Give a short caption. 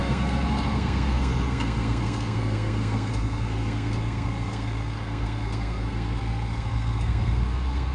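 John Deere 6250R tractor's six-cylinder diesel engine running as it drives over a maize silage clamp pulling a silage roller and edge compactors.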